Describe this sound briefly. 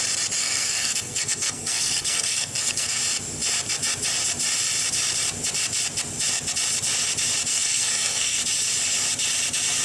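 An electric arc on the steel pipe at a pipeline weld repair.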